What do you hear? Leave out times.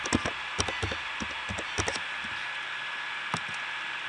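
Computer keyboard being typed on: an irregular run of short key clicks while a password is entered.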